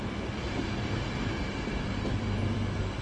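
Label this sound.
train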